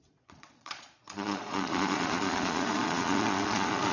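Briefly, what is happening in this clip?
A spoon clinks and scrapes against a Nutella jar and a glass blender jug.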